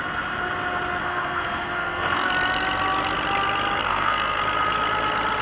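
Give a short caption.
Old tractor's engine running under way.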